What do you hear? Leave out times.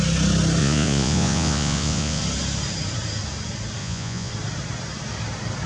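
Road traffic noise.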